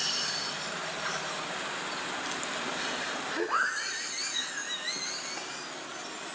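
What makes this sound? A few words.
robot vacuum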